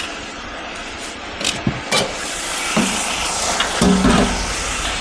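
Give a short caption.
Scrap metal being handled and loaded onto a truck: a string of knocks, clanks and scrapes.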